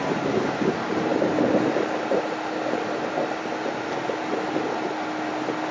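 Wind buffeting the microphone of a camera mounted on the outside of a moving car, in uneven gusts over steady road and vehicle noise with a constant low hum.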